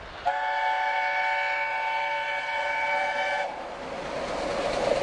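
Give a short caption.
LNER A4 steam locomotive 60009 approaching at speed with a low rumble.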